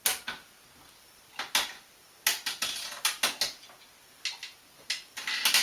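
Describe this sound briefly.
Floor-standing lever wine corker being worked to drive a cork into a wine bottle: a string of sharp mechanical clicks and knocks from the lever and jaws.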